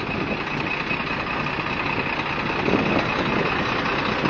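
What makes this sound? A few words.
truck engine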